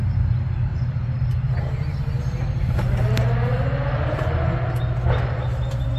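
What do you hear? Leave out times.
The 1976 Ford F-250's V8 engine idling steadily, a low even hum, heard over the open engine bay.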